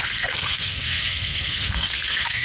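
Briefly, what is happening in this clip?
Water sloshing and small splashes with scattered light clicks, as a big flathead catfish is held in the lake by hand and eased back into the water.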